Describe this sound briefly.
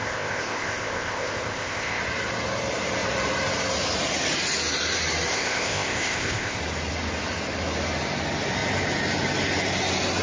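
Road traffic passing close by.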